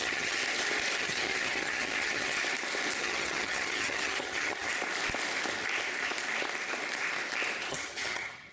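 An audience applauding. The clapping starts abruptly and dies away near the end.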